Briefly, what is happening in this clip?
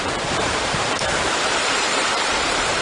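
Small river flowing over shallow rocks: a steady rush of water.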